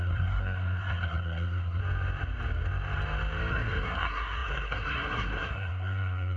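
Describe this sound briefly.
Yamaha YXZ1000R side-by-side's three-cylinder engine running under way.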